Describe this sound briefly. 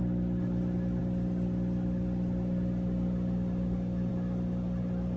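Aquarium equipment humming steadily: a low electric hum made of several even tones.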